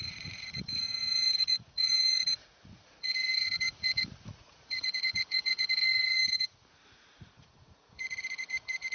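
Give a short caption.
Garrett handheld pinpointer sounding its high alarm tone as its probe is worked through loose soil to locate a buried target. The tone comes in long stretches broken by short gaps, with fast pulsing in places. Soil scraping and crunching runs underneath.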